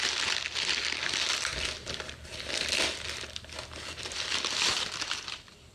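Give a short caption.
A thin black plastic bag crinkles and rustles as it is handled and pulled open.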